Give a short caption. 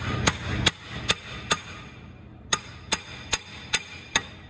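Hammer blows on a long steel drift rod, driving the reverse sliding gear shaft back out of an Allis-Chalmers WD tractor's transmission case.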